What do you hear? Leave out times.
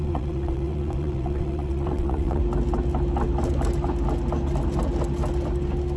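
Kubota KX080 excavator's diesel engine running steadily under hydraulic load, heard from inside the cab, with a steady hydraulic whine and a fast, even ticking over it while the tilt rotator and grapple swing a tree.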